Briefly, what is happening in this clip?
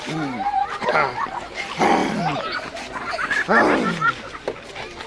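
A person's voice shouting and exclaiming in loud bursts, each sliding down in pitch.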